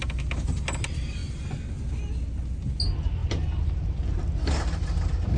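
Steady low rumble aboard a boat at sea, with scattered sharp knocks and clicks and a louder thump near the end.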